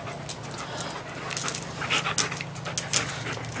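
A dog panting in quick, short breaths while chasing bubbles, the huffs coming thicker and louder in the second half.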